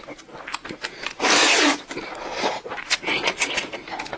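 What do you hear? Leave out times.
Noodles being slurped and chewed, in irregular loud sucking slurps with short pauses between them.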